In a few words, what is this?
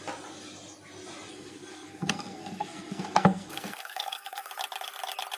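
spoon stirring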